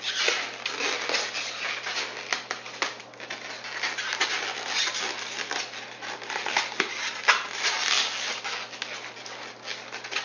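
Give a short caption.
Latex modelling balloons being handled and twisted, rubbing and squeaking against each other and the hands, with a few short squeaks.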